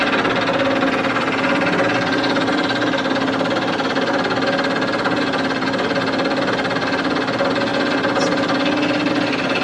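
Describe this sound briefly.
Metal lathe running with its chuck spinning: a steady machine hum made of several steady tones.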